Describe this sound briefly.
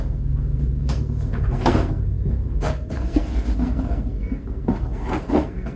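Light knocks, taps and rubbing as a tall white board pillar stand is lifted, tipped over and turned by hand.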